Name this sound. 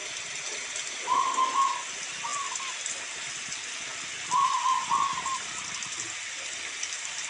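zebra dove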